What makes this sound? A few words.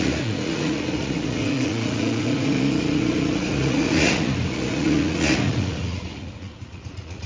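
motorcycle engine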